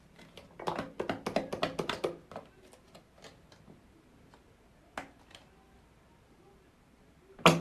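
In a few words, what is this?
clicks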